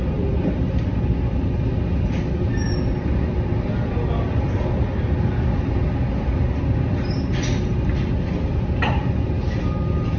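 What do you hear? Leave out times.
Steady low machinery rumble filling the room, with a few faint clicks and knocks.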